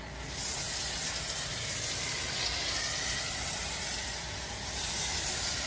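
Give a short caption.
A pressure washer's foam cannon spraying foam onto a car with a steady hiss, with the washer's motor humming underneath.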